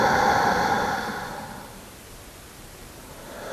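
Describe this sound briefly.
Ujjayi (ocean) breathing: long, rushing breaths drawn through a slightly constricted throat with the mouth closed.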